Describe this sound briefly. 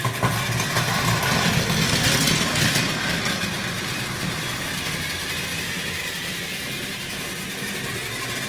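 Plarail E1 Series Shinkansen Max toy train running on plastic track: its small battery motor and gears whir steadily.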